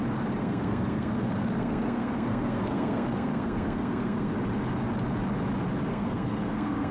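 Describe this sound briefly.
Interior running noise of a Seoul Subway Line 5 5000-series train with ABB GTO traction equipment, heard inside the car. It is a loud, steady rumble of wheels and running gear at an even speed, with a faint steady whine and a few short sharp clicks.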